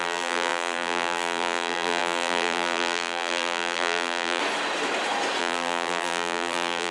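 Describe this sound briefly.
CN freight train cars rolling past, with a steady noise of steel wheels on rail and a run of clicks as the wheels cross rail joints.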